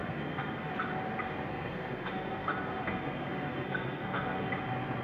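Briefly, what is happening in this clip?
Tacchi HD3/140 heavy CNC lathe running.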